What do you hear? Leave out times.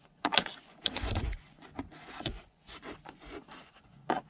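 Plastic clicks and scraping as a 12-volt USB charger adapter is pushed into a car's accessory power socket and worked into place.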